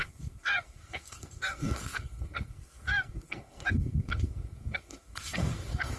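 Chukar partridge calling: a series of short, harsh calls, roughly one a second, over a low rumble of noise.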